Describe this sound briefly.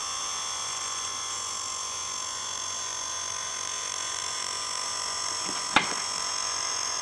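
Homemade reed-switch motor running steadily on 6 volts: a continuous high buzz of the spinning rotor and the rapidly clicking reed switch, at its slower no-core speed of about 2500 RPM now that the iron core is out of the coil.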